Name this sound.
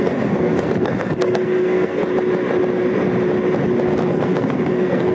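jet boat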